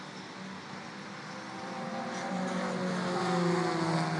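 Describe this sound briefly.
Several vintage race cars running at speed around the circuit, their engines revving up and down through the gears as they pass.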